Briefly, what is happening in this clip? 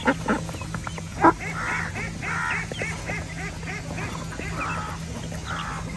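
Flock of domestic ducks quacking in short, repeated calls while crowding around feed, with a few sharp knocks among them.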